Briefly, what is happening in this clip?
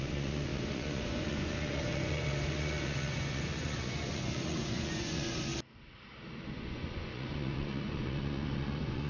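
Tractors and onion harvesting machinery running in a field, a steady engine rumble with wind buffeting the microphone.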